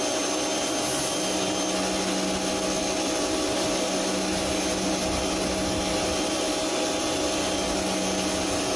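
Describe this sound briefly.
WHOLESUN 3000 PSI electric pressure washer running steadily while driving a surface-cleaner attachment, its electric motor and pump humming over the hiss of the water spraying onto concrete under the cleaner's hood.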